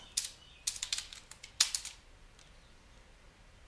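Typing on a computer keyboard: a quick run of keystrokes in the first two seconds, the last one the loudest.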